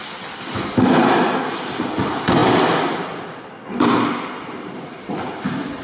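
Three heavy thumps on a martial-arts mat, about a second and a half apart, each with an echo in a large hall, as a person is taken down onto the mat in a choke escape.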